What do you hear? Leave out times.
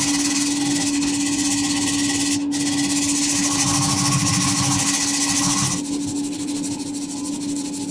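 A stationary woodworking machine running with a steady hum as a wooden hammer-handle blank is worked against it.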